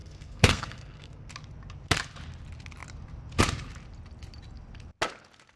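Electric guitar smashed repeatedly against a concrete floor: four hard cracking impacts about a second and a half apart as the wooden body splinters.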